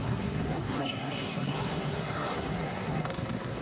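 Steady market din: indistinct background voices over a continuous low rumble of engines and traffic.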